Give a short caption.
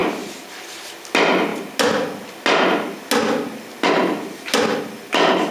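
Long wooden poles knocked upright against a wooden stage floor in a rhythm, each knock ringing briefly.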